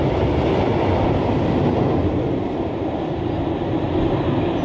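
Rear wagons of a freight train loaded with timber logs rolling past, a steady rumble of wheels on the rails as the end of the train goes by and draws away.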